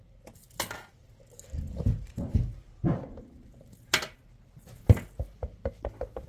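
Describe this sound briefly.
Irregular sharp knocks and clatter of hard objects.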